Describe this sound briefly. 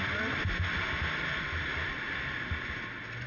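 Ski-Doo Summit X snowmobile's two-stroke engine running under way on a snow trail, its pitch rising and falling with the throttle, with a hiss of track and snow noise and scattered knocks from bumps.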